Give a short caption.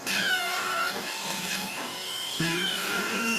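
Handheld electric trim router cutting into a solid wood block, its high whine dipping in pitch each time the bit bites under load and recovering as it eases off.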